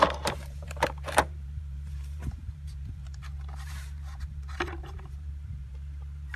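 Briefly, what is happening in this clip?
Knocks and clatter of a Stihl MS170C chainsaw's plastic body being handled and set down on concrete.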